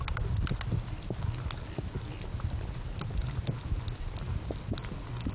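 Underwater sound picked up by a submerged camera: a low, muffled rumble of water with scattered, irregular clicks and pops.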